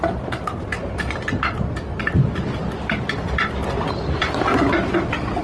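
Irregular sharp taps and clicks of hens pecking feed from a small dish, with a few louder knocks and some rustling in the straw.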